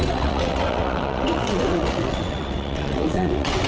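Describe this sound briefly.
Badminton rally.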